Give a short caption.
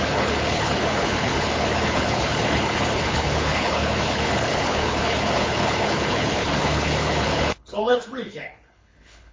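Ford 8N tractor's four-cylinder flathead engine idling steadily.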